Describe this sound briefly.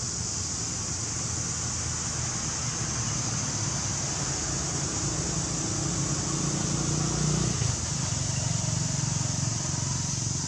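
Steady outdoor background noise: a low rumble under a constant high-pitched hiss, with no calls from the monkeys.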